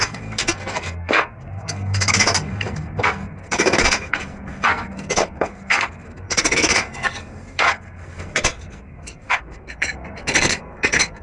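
Hammer driving a steel cold chisel into the edge of a concrete floor, chipping it away: irregular hard blows, some with a longer scraping rasp as the chisel grinds at the concrete.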